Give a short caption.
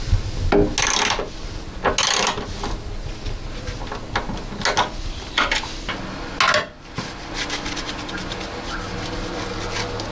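Irregular metal clinks, knocks and scraping from a socket wrench turning the bolt of a tie-down lashing ring in a VW Crafter's steel load floor, as the ring is unbolted.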